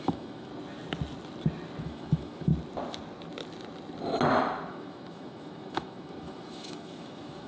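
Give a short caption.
Silicone spatula folding meringue into batter in a glass mixing bowl: soft scrapes and small knocks throughout.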